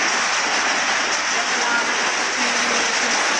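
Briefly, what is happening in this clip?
Heavy rain falling steadily on a flooded street, a constant loud hiss of rain hitting standing water.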